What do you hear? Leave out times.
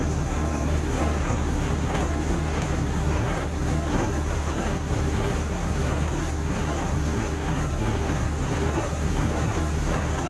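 Chao Phraya express boat's engine running steadily under way, a low drone with water rushing along the hull.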